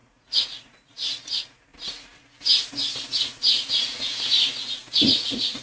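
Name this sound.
bird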